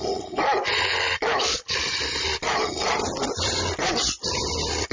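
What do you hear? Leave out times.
Kangal shepherd dog barking repeatedly at close range, loud barks following one another with only short gaps, in an angry warning at the person in front of it.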